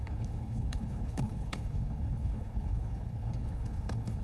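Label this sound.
drone parts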